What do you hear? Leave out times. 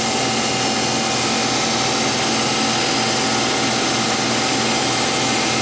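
Metal lathe running steadily at speed with a constant whine while a turning tool takes a light cut along the steel wheel arbor's taper, fed by cranking the compound slide.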